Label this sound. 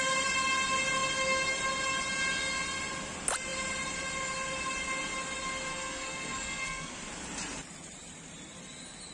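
vehicle horn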